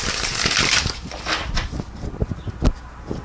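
A deck of oracle cards being shuffled by hand: soft rustling and sliding of the cards, a single sharp tap about three seconds in, then a louder burst of shuffling near the end.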